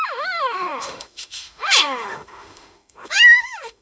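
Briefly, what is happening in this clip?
Newborn Labrador puppies crying.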